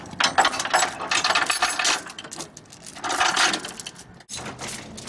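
Steel tow chain clinking and rattling link against link as it is handled and drawn over a semi truck's frame, with a brief pause about four and a half seconds in.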